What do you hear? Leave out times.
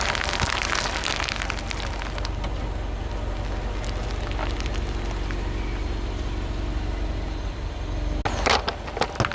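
A car's tyre rolling slowly over things on pavement and crushing them, including water balloons, a watermelon and small plastic toys, over a steady low rumble from the car. Sharp cracks and splats come in scattered bursts.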